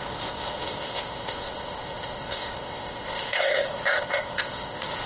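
Metal camp utensils and cookware clinking: a short cluster of clinks about three and a half seconds in, followed by a few lighter clicks.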